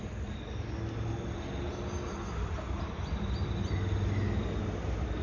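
Diesel train engine running low and steady, slowly growing louder as it approaches.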